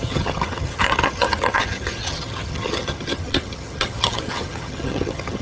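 Pages of a large photobook album being turned and handled: faint paper rustles with a few light ticks scattered through.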